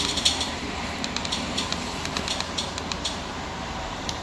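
Fire TV remote's direction buttons clicking in quick, irregular runs of light clicks as a menu list is scrolled, over a faint low room hum.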